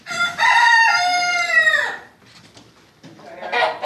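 Rooster crowing once: a loud call of about two seconds that falls away at the end.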